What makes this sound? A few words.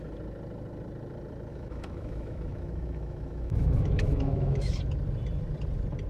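car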